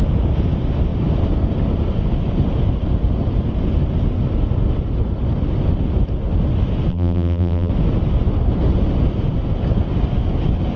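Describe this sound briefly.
Wind noise from the airflow of a hang glider in flight buffeting the microphone: a loud, steady rushing rumble, heaviest in the deep end.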